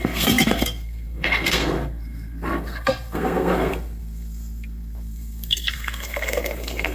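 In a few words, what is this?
liquid pouring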